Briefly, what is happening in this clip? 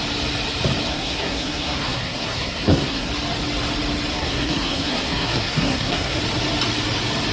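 Self-serve car wash foam brush spraying soapy water in a steady hiss as it is scrubbed along a car's side and wheel.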